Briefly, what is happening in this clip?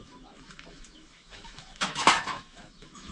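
Knocks and clatter of a metal pail being handled by a fire pit.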